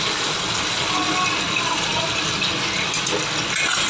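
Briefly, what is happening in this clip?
Teriyaki sauce sizzling and bubbling around salmon fillets in a nonstick frying pan on low heat: a steady soft hiss with small pops.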